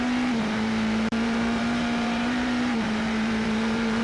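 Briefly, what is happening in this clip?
Glickenhaus 007 LMH's twin-turbo V8 heard from inside the cockpit at racing speed, its note jumping in steps as gears change.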